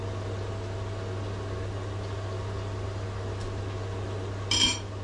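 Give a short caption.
A steady appliance hum.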